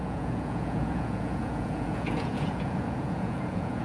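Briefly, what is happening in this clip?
JCB 3DX backhoe loader's diesel engine running steadily, with a few sharp knocks.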